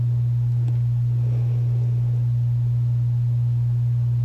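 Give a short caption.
A steady low electrical hum on a single unchanging tone, with two faint clicks.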